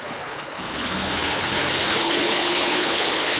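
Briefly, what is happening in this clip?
A motor vehicle driving past on the road below.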